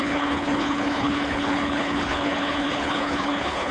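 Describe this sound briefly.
Running noise of an E231 series 1000-number suburban electric train with renewed traction equipment, heard from inside the car: a continuous rumble of wheels on rail with a steady hum holding one pitch.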